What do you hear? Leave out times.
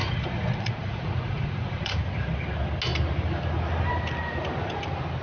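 Sharp clicks of a spring-loaded desoldering pump being cocked and fired while desoldering a circuit board.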